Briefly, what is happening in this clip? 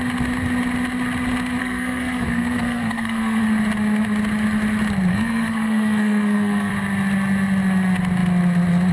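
BMW S1000RR inline-four sport bike engine running hard at high revs, heard from onboard with wind rush over the microphone. The engine note sags a little mid-way.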